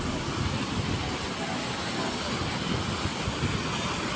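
Sea surf washing steadily onto the beach, with wind buffeting the microphone in low, uneven rumbles.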